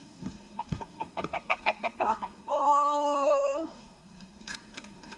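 Free-range chickens clucking: a quick run of short clucks, then one drawn-out call about two and a half seconds in. A few sharp clicks follow near the end.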